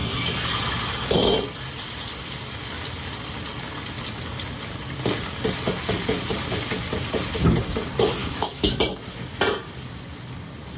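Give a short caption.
A gas wok burner runs steadily under an iron wok while a steel ladle swirls hot oil in it, clanking against the wok several times.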